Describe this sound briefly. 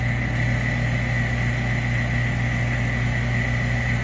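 1985 Jaguar XJS climate-control servo motor running while a momentary switch is held, driving the system from heat into cool mode.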